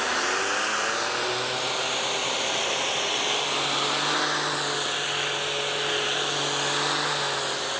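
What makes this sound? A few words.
vacuum cleaner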